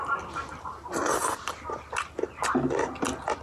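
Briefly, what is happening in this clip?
Close-up eating sounds: a person chewing and smacking on a mouthful of rice and curry, with fingers squishing the food on the plate, a rapid, irregular run of short wet clicks and smacks.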